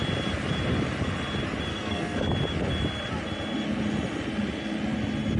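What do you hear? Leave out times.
Rice combine harvester running as it cuts through the field, its engine and machinery giving a steady drone.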